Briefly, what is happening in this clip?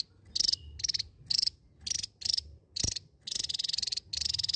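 Javan tesia calling.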